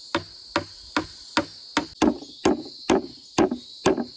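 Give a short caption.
A steady high chorus of insects runs throughout, with a few scattered wooden knocks.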